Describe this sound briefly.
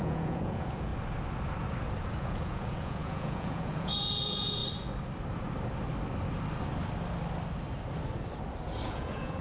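Yamaha R15M motorcycle's single-cylinder engine running steadily while riding through street traffic, with vehicle horns honking.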